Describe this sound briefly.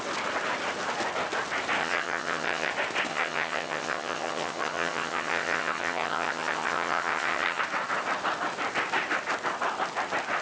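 Narrow-gauge Mikado steam locomotives' exhaust chuffing in a fast, even beat as they work up the line.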